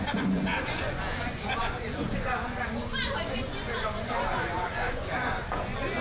A lot of people are at the entrance to the park, Drinking and chatting, Binaural recordings, Sony PCM D100+ Soundman OKM II